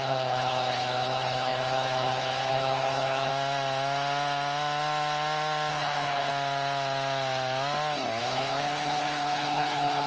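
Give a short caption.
Vintage Husqvarna two-stroke chainsaw at full throttle, cutting through a large log.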